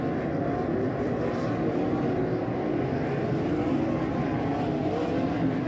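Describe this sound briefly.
A field of 360 winged sprint cars racing on a dirt oval, their methanol-burning V8s at full throttle, with many overlapping engine notes rising and falling as the cars go round.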